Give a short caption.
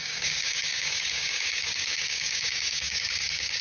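Battery-powered toy train running along plastic track: a steady small-motor whir.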